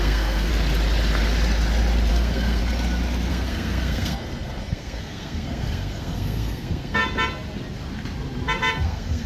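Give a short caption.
Cars passing slowly along a wet, potholed gravel road, engines running and tyres on the muddy surface.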